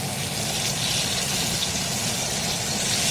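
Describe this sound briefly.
Battered bass fillets deep-frying in grapeseed oil in a wide skottle pan: a steady, dense sizzle and bubbling of hot oil, with a steady low rumble beneath.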